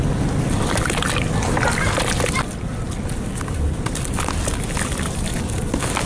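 Hands crumbling and squeezing water-soaked chunks of sand-cement and charcoal: a run of gritty crackles and sharp little snaps, with wet squishing and sloshing.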